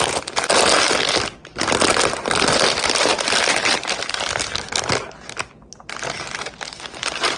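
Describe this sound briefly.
Paper burger wrapper crinkling and tearing as it is unwrapped and handled.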